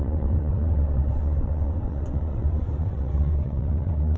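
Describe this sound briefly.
Steady low rumble of road noise from a moving vehicle, with a couple of faint clicks.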